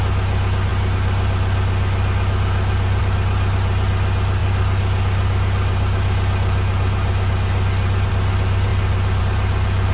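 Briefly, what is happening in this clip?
Boat's inboard engine running steadily under way, a constant low hum heard from inside the wheelhouse.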